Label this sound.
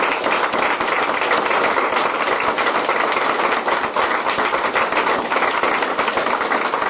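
applause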